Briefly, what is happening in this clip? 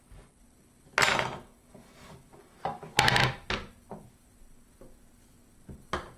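Wooden puzzle pieces and the wooden puzzle board knocking and clattering against a wooden tabletop as a toddler handles them: irregular knocks.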